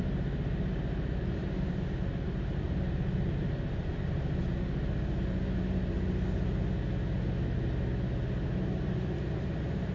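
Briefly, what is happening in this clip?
Inside a Stadler Class 755 FLIRT bi-mode train on the move: a steady low drone from its diesel power pack engine over the running rumble of the train, picked up close by a contact microphone.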